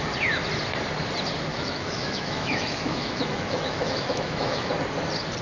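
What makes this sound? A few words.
ambience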